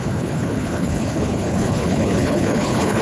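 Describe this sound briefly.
Wind buffeting the microphone over the steady rush of surf on the shore, slowly getting louder.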